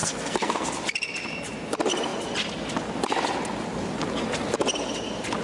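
Tennis rally on a hard court: rackets striking the ball in turn, a sharp hit every second or so, with short high squeaks between the hits.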